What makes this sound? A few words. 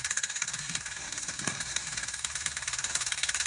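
diesel engine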